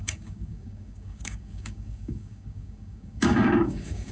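Scissors snipping a yarn end with a few light clicks, then a louder clatter about three and a half seconds in as the metal scissors are put down on the table.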